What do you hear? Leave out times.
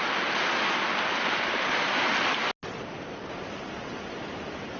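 Heavy rain falling on foliage, a steady hiss.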